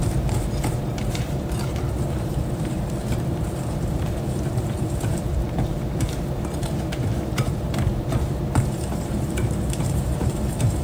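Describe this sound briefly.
Wire whisk beating pancake batter in a glass bowl: faint, quick ticks of the wires against the glass, with a few louder clinks.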